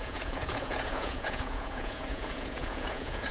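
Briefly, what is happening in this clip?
Mountain bike ridden downhill on a dry dirt singletrack, heard from a handlebar-mounted camera: wind rumbling on the microphone, with the tyres and the bike rattling over the bumps.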